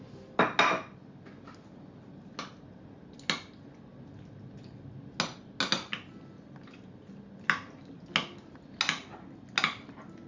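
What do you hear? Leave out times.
Metal utensil clinking against a glass bowl while stirring pasta and grated cheese: about a dozen sharp clinks at irregular intervals.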